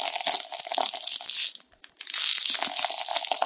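Close-up crinkling and crackling of a plastic squeeze pouch of ready-whipped chocolate cream as it is pressed and the cream is piped out through its star nozzle. It stops for a moment about two seconds in, then carries on.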